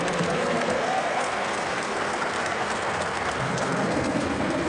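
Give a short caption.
Football stadium crowd applauding: a dense spatter of many individual claps over the steady noise of the crowd.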